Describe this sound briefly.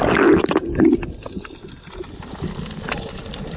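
Muffled underwater water noise picked up by a submerged camera: low gurgling and bubbling over a steady hiss.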